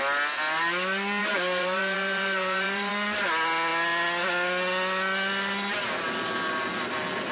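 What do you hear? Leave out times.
Aprilia RS250's two-stroke 90° V-twin, breathing through LUFO expansion-chamber exhausts with MFactoryWest silencers and no air filters, revving hard up through the gears. It runs with a rising shriek that drops back at each upshift.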